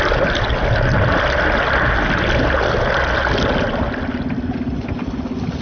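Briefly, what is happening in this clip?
Water rushing and bubbling around a camera held under the sea beside a moving sailboat: a loud, churning wash with many small crackles.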